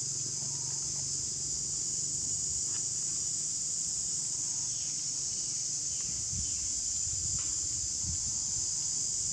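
Steady, high-pitched chorus of insects droning in the background, with faint low rustling in the second half.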